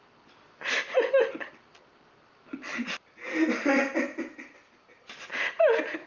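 Young men laughing and giggling in several short bursts.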